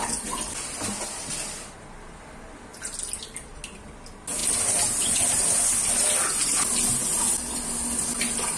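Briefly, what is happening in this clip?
Kitchen tap running into a steel sink while green bell peppers are rinsed by hand in a glass bowl of water, with splashing.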